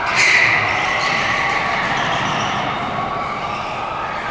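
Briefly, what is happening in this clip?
Go-karts running on an indoor track: a steady mix of high motor whine and running noise from several karts.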